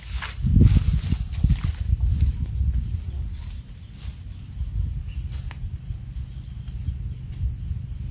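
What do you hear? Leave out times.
Rustling of leaves and stems and footsteps as a person pushes through dense undergrowth.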